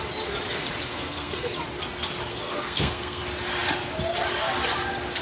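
Aluminium telescoping ladder being climbed: a few faint knocks and clicks of feet and hands on its rungs over a quiet background with a faint steady hum.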